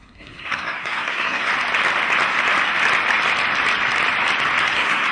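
Audience applauding, starting just under a second in and then holding steady.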